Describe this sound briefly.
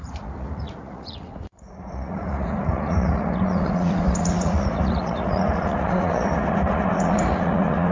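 Small birds chirping in near quiet.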